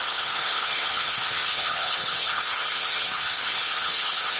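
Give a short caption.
Large band saw headrig running, its blade sawing through a squared timber on the log carriage: a steady high hiss over the machine's hum.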